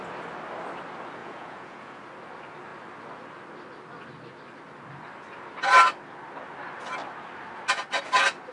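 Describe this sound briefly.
Hydraulic floor jack being worked.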